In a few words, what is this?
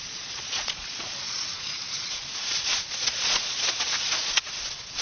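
plastic bag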